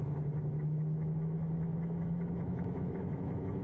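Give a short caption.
Huck Cycles Stinger electric moped riding along at steady speed: a steady low hum from the hub motor over wind and tyre noise.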